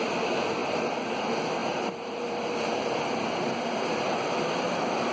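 Alstom AS 02 steel-wheeled metro train running at speed, heard from inside the car: a steady rumble and hiss of wheels on rail, with a faint steady whine over the first half.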